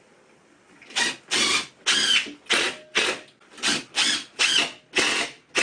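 A workshop tool working in a run of short repeated mechanical strokes, about two a second, starting about half a second in.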